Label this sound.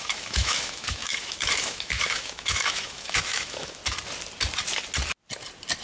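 knocks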